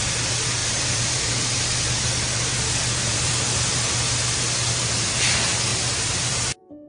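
Shelled corn pouring from a grain-leg spout into a semi hopper trailer: a steady rushing hiss over the low, even hum of the grain-handling machinery, cutting off suddenly about six seconds in.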